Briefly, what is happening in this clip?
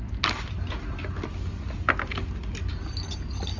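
Metal rattles, clicks and knocks from a wire shopping cart being handled and items being moved about, over a steady low hum.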